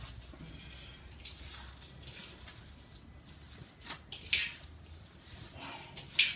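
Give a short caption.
Hands squeezing and kneading a raw ground-beef meatloaf mixture in a bowl: faint, irregular squishes.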